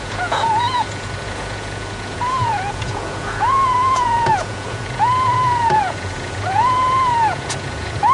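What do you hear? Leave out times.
Four-day-old Bengal kitten mewing: a series of about six high, arched cries, each rising, holding and falling, that grow longer and louder.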